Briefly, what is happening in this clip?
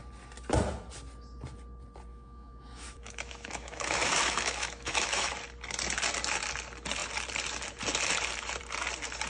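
Chapati dough being kneaded by hand in a bowl, with a few sharp dull knocks of the dough and bowl.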